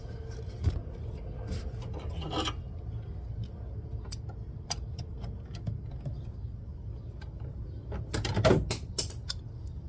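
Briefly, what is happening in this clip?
Vehicle engine idling steadily, with scattered metallic clicks and knocks of hand work close by.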